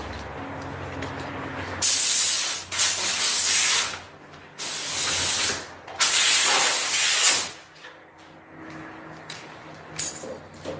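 Compressed-air blow gun on an air hose giving four hissing blasts of about a second each, then a short one near the end.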